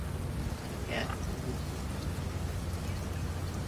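Steady rain falling, an even hiss with a low rumble under it.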